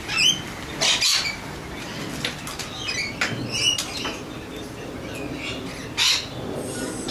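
Magpies calling in short squawks: two loud ones close together about a second in, softer scattered calls in the middle, and another loud squawk near the end.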